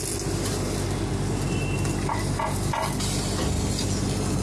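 A few faint clicks of steel tongs against a steel plate about two to three seconds in, as roasted brinjals are set down, over a low steady hum.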